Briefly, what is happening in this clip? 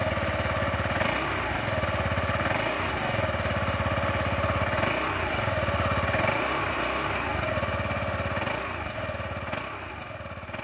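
BMW G650GS Sertao's single-cylinder engine being started through its stock silencer.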